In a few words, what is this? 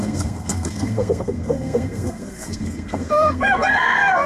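rooster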